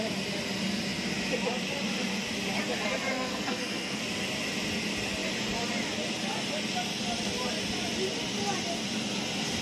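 A mechanical bull ride's machinery running with a steady, even drone and low hum, with faint voices behind it.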